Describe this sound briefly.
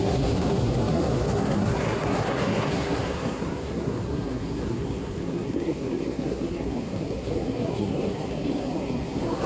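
Ocean surf breaking and washing up a sandy beach: a steady rushing wash that swells and ebbs with each set of waves.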